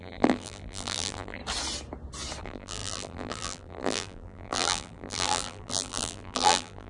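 Spoon scraping and breaking up cornstarch chunks and powder on a tabletop: a run of short gritty scrapes, about two a second.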